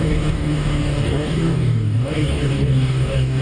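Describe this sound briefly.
Porsche 944 race car's four-cylinder engine at racing revs, heard from inside the cockpit.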